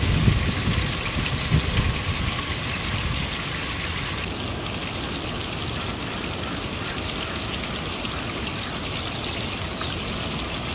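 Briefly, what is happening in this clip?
Water running down a copper cup rain chain, splashing and trickling from cup to cup in a steady spatter that shifts in strength a few times.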